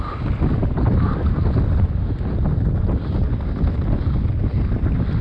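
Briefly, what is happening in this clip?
Wind buffeting the microphone over the constant rattle and knocking of an enduro mountain bike descending a rough trail.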